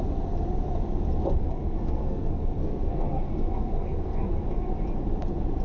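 A car idling, heard from inside the cabin: a steady low rumble with a light click or two.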